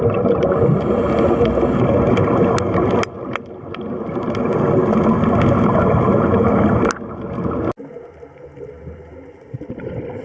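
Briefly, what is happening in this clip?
Underwater ambience: a dense, rumbling, gurgling wash of water noise that starts abruptly, with a few sharp clicks.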